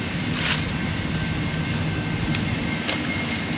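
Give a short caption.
Double-stack intermodal freight cars rolling past on the rails: a steady rumble of wheels on track.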